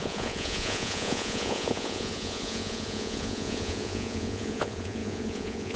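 Vinegar boiling off fire-heated rock in a steady hiss of steam, the acid reacting with the hot stone, over a steady low hum.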